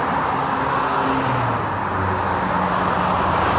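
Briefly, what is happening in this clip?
Steady roar of fast freeway traffic, mostly tyre noise, with a low hum beneath.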